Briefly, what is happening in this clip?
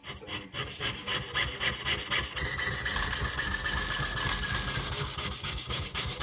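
Jeweler's saw blade cutting through a copper-nickel Susan B. Anthony dollar, rasping in rapid, even back-and-forth strokes.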